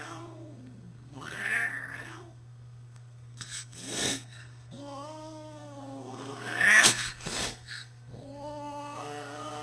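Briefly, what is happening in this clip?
A 20-year-old black-and-white cat yowling and growling in anger at another cat: a string of wavering yowls, the first few short and rising and falling.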